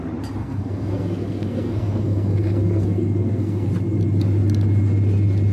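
Steady low hum of a supermarket's refrigerated display cases and ventilation, growing slowly louder, with a faint high whine joining about halfway through.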